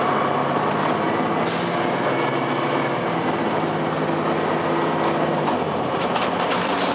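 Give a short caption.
Transit bus's Cummins ISC diesel engine idling, heard from inside the bus.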